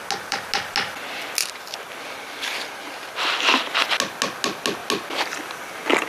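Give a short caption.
Hammer tapping a wooden peg into the tap hole of a birch tree to plug it.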